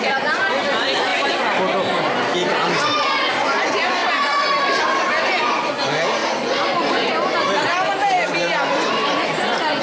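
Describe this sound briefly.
Many people talking at once: a steady, loud hubbub of overlapping, indistinct voices.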